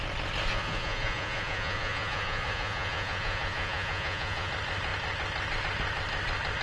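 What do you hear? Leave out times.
Detroit Diesel 8.2N naturally aspirated V8 diesel engine running at a steady idle on a test stand, with a few brief rises in loudness.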